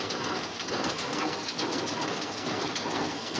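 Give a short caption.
John Deere 342 small square baler driven from a T-40 tractor, running and taking up hay: a dense mechanical clatter of the pickup, feeder and plunger over the tractor's engine.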